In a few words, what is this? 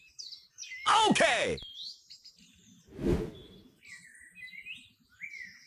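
hammer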